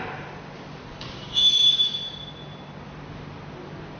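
A short, high-pitched squeak that fades away over about a second as a plastic transpirometer stand is handled and laid down on a tabletop.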